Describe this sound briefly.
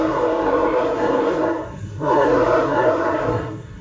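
Locomotive air horn sounding a chord of several notes for a grade crossing, heard from the cab over the train's running rumble.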